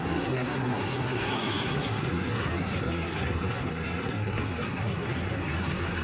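Feet in flip-flops wading through ankle-deep floodwater, the water sloshing and splashing steadily.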